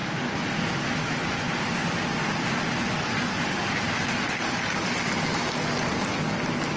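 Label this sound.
toy train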